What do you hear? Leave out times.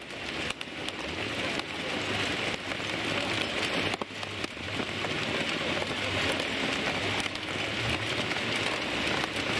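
A heavy storm of rain and hail pelting down in strong wind, a dense steady hiss, with the engines of race cars crawling past faintly beneath it.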